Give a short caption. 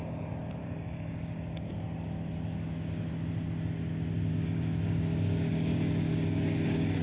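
A Just Aircraft Highlander light aircraft's engine and propeller droning in low flight.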